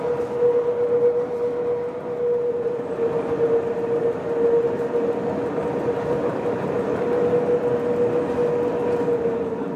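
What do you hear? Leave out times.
Pilatus Railway electric rack railcar running steadily on the cog track, with a constant whine from its drive over the rumble of the running gear.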